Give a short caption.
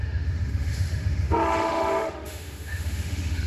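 Amtrak GE Genesis P42DC diesel locomotive sounding its chorded air horn for a grade crossing as it approaches. It gives a series of about eight blasts, mostly short.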